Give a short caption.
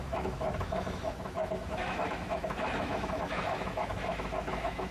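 Rapid, repeated scraping of paint off a painted steel body panel, many quick short strokes, to bare the metal for a good battery earth connection.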